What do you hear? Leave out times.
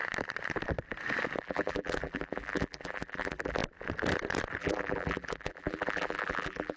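Waterfall water pouring directly onto the camera, splattering on the microphone in a dense, irregular crackle, over the steady rush of the falls.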